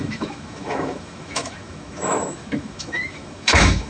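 A single sharp knock near the end, over quiet room tone with a few soft, faint noises.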